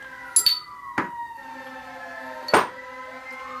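An emergency vehicle's siren wails in the background, its pitch sweeping slowly up and down. Over it come sharp metallic clinks as steel transmission gears and parts are handled on a steel workbench; the loudest clink is near the end.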